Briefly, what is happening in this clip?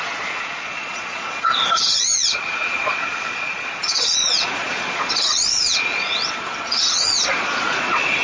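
Wood duck calling.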